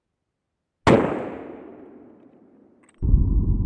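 A single rifle shot from a Blaser hunting rifle about a second in, its report dying away through the forest over about two seconds. Near the end a short click, then a steady low rumble of handling noise as the rifle and camera are moved.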